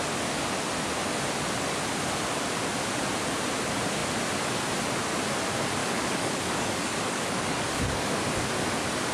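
Kuang Si waterfall and the shallow cascades below it pouring over rock: a loud, steady rush of falling water.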